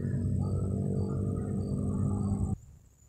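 Insects trilling steadily, with short chirps repeating about twice a second, over a steady low hum; everything cuts off abruptly about two and a half seconds in.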